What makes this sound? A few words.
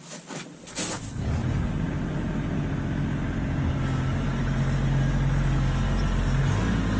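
tractor engine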